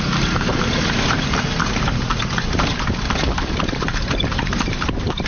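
A kalesa horse's hooves clip-clopping steadily on the street as it pulls the carriage. A low steady hum sits underneath and fades about halfway through.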